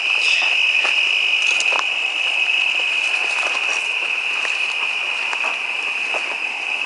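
Crickets trilling in a steady, unbroken high chorus at night, with footsteps through dry brush about once a second and two sharp clicks, one near the start and one about two seconds in.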